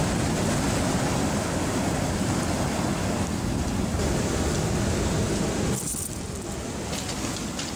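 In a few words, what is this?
ocean waves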